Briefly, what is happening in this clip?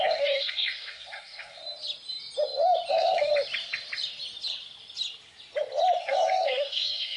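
Mourning dove cooing.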